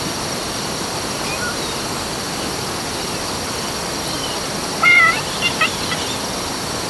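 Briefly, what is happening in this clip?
Kittens meowing outdoors.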